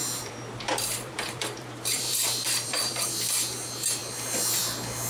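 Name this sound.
power hammer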